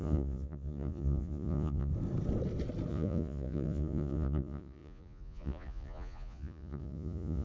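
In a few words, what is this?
wind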